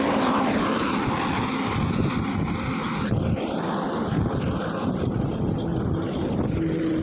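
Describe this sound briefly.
Wind rumbling and buffeting on a handheld phone microphone while riding a mountain bike along a road.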